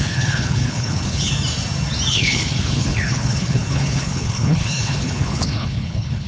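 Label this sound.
animal calls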